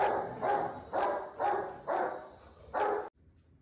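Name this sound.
dog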